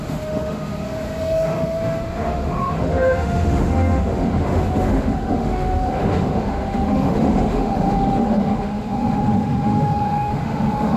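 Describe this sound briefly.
Mitsubishi IGBT-VVVF inverter and 6-pole induction traction motors of an Odakyu 3000-series motor car whining as the train accelerates, one tone rising slowly in pitch with the speed, over the rumble and clickety-clack of the wheels on the rails, heard from inside the car.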